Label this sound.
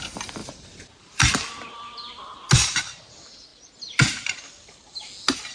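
hoe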